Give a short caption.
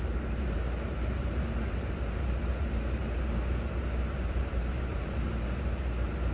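A MARC commuter train running at speed, heard from inside the passenger car: a steady low rumble of wheels on rail.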